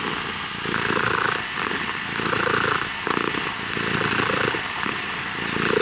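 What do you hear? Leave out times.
Domestic cat purring quietly and steadily while being stroked.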